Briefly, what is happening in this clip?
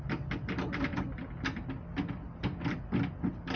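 Chickens pecking at the ground and food close to the camera: a rapid, irregular run of sharp taps and clicks.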